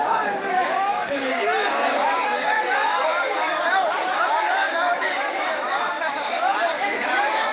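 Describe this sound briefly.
A crowd of men talking over one another at close range.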